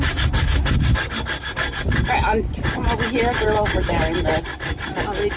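Hacksaw cutting through a metal piano hinge, the blade rasping in repeated back-and-forth strokes.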